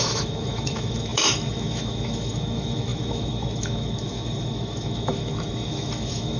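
Crickets keep up a steady high-pitched chirring throughout. About a second in, a sharp clink sounds as a metal fork is set down on the bowl, with a softer knock of cutlery just before it.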